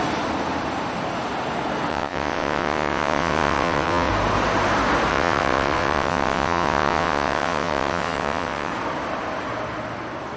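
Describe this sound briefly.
Road traffic passing on a city street: a continuous noise of tyres and engines that swells and fades several times as vehicles go by, with a deeper engine rumble now and then.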